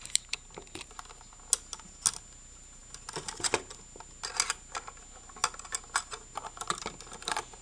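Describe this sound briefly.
Small plastic toys handled on a table.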